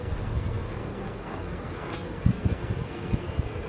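Steady background hum and hiss of the room in a pause between spoken phrases, with a short high hiss about two seconds in and a few soft low bumps after it.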